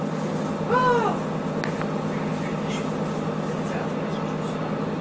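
Steady running hum of a passenger train heard from inside the carriage. About a second in there is a short pitched sound that rises and falls, and just before two seconds a single sharp click.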